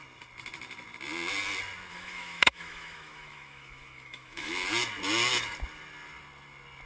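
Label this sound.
ATV engine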